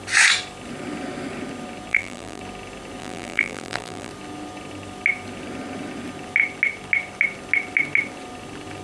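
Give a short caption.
Samsung Galaxy S (GT-I9003) touchscreen sounds.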